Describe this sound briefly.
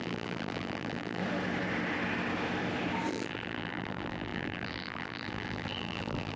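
Steady low engine hum of an idling vehicle.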